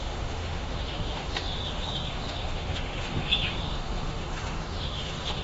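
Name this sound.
animal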